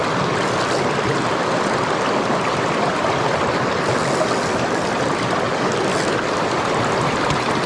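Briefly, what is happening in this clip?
Small freestone mountain creek flowing over rocks: a steady, unbroken rush of running water.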